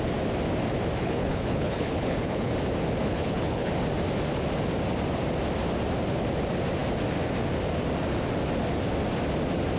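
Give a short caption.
Steady, loud rush of airflow over a camera mounted on the outside of a light single-engine piston aircraft in cruise flight, with the engine's low drone underneath.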